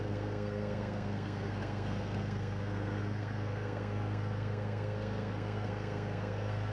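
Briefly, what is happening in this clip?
Toro Super Recycler walk-behind mower's Honda engine running steadily with the blade spinning, cutting moderately wet, tall grass.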